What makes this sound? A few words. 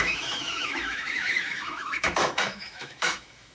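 squeegee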